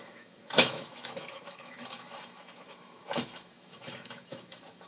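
Thin craft wire being twisted by hand around a small metal chain link: two short clicking rustles of wire and chain, about a second in and again about three and a half seconds in, with faint handling noise between.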